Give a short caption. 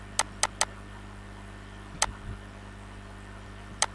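Computer mouse clicking, about fourteen sharp clicks, mostly in quick runs of two to four, over a steady low electrical hum.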